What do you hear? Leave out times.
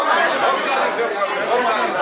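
Crowd of guests chatting, many voices talking over one another at a steady level.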